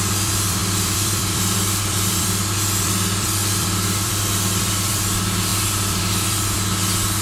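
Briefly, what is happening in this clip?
Air compressor running with a steady, even hum, under a constant hiss of compressed air from a paint spray gun laying colour onto a car bumper.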